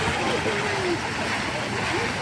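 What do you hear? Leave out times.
Steady rush of water from a splash-pool mushroom fountain, with the distant chatter and shouts of children in the pool around it.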